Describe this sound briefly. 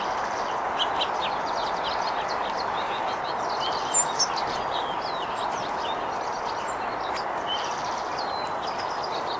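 Small songbirds, sparrows among them, giving many short, high chirps and call notes scattered throughout, over a steady background hiss.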